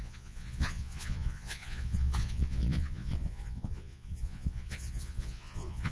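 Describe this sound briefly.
Footsteps on pavement and the knocks of a handheld phone being carried while walking, irregular.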